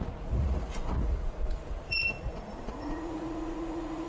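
A few dull handling bumps, then a short beep about two seconds in as the hot air rework station is switched on. Its fan then spins up in a rising hum that settles into a steady tone.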